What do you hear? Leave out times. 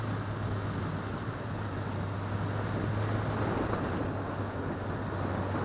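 Riding noise from a moving motorcycle: steady wind and road rush with the engine running underneath.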